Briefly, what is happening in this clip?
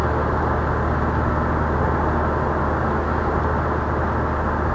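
Steady cabin drone of a Volkswagen Scirocco cruising at motorway speed: tyre and road noise with a constant low engine hum.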